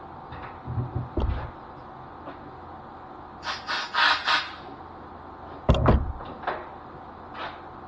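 Hand-handling knocks and clatter at a metal lathe over a steady machine hum: a couple of dull thumps, a burst of rattling about three and a half seconds in, then a heavy thump a second later and a few light clicks.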